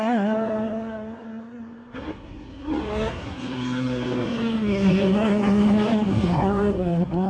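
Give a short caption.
BMW E30 M3 rally car's S14 four-cylinder engine run hard through a stage, its pitch climbing high and dropping sharply again and again with gear changes and lifts off the throttle.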